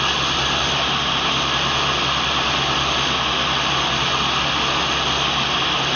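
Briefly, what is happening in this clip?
Cincinnati tool and cutter grinder running steadily, its coarse wheel grinding a carbide blank: an even, unbroken hiss over a low motor hum.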